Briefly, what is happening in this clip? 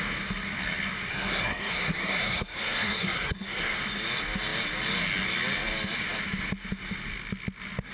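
Motocross bike engine ridden hard around a dirt track: revs rise and fall repeatedly through gear changes and turns.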